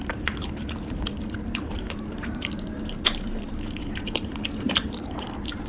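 Close-miked chewing and wet mouth sounds of a person eating rice and curry by hand, with many sharp clicks and smacks. The loudest snaps come about two and a half and four and a half seconds in.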